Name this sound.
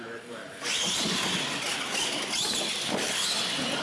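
RC truck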